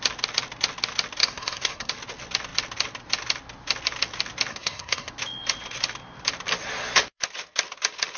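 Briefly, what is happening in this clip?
Manual typewriter keys clacking rapidly.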